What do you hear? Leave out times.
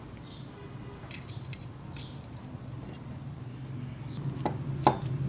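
Small metal parts of a toy cap-gun revolver clicking and clinking as they are handled and fitted together, with a few sharper clicks spread through.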